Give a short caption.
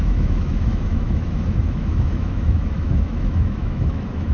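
Heavy rain falling on a car's windscreen and roof, heard from inside the cabin over steady engine and road noise.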